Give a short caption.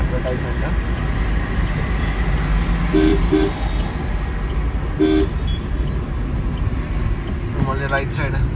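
Car cabin noise while driving: a steady low rumble of engine and tyres on the road.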